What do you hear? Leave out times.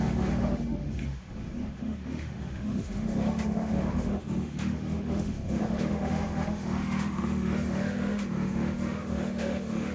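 ATV engine held at high revs, running steadily, as the quad churns through a deep water-filled mud pit, with scattered sharp clacks.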